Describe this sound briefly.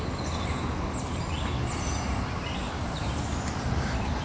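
Outdoor background: a steady low rumble with birds chirping now and then, in short scattered calls.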